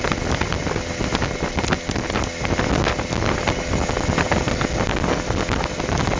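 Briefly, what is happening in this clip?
Small vintage car's engine running while driving, with wind and road noise and frequent rattles in the cabin.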